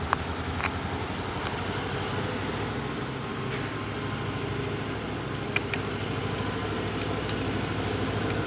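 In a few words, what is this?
locomotive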